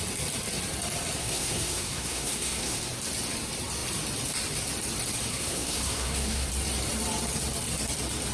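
Stick (arc) welding: the electrode's arc burning with a steady, dense crackling hiss as the bead is laid. It cuts off suddenly at the very end when the arc is broken.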